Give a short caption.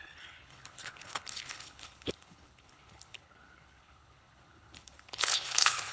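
Hands squishing and kneading clear slime packed with round beads as red colouring is worked in: irregular crinkly, crackling squelches.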